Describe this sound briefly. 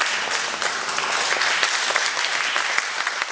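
A congregation applauding, sustained clapping from many hands called for to congratulate a newly married couple.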